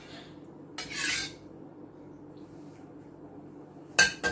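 Metal spatula scraping briefly inside a stainless steel wok about a second in, then two sharp metallic knocks of the spatula on the wok in quick succession near the end, the louder of the sounds.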